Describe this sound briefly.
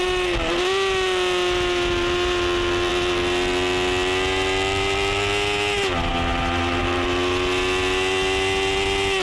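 A 250 cc production racing motorcycle's engine running hard at high revs, heard from an onboard camera with wind rush underneath.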